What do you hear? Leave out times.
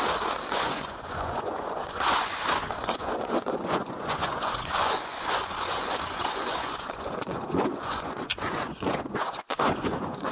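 High-power dual-deploy rocket heard from its onboard camera.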